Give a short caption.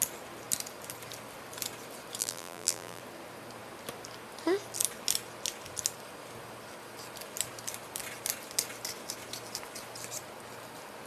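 Large kitchen knife cutting a salmon fillet off the backbone on a wooden board: faint, irregular crisp clicks and scrapes as the blade passes over the bones.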